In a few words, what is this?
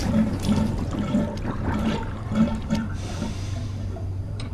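sink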